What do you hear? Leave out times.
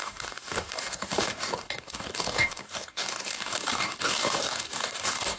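Brown kraft packing paper rustling and crinkling as it is pulled back and handled inside a cardboard parts box, in quick irregular crackles.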